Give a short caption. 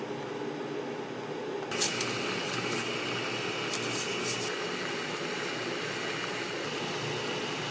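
Hauscook automated ramen cooker running with a steady hum and a high whine as it dispenses hot water and cooks instant noodles in a paper bowl.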